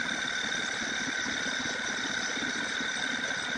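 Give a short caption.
Homemade metalworking lathe running at a steady speed on its battery-powered electric motor: an even whine made of several steady high tones over a lower hum, with no change in speed.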